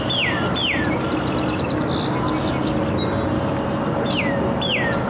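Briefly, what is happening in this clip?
A songbird singing two phrases of about five quick whistled notes each, every note sliding down in pitch.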